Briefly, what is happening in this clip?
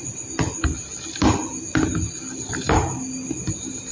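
Knife cutting set jelly into cubes in a plastic tub, the blade knocking and tapping on the tub's bottom at irregular intervals, over a faint steady high whine.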